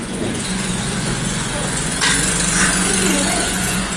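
A motor running steadily with a low hum, and a sharp click about two seconds in, after which a hiss stays louder.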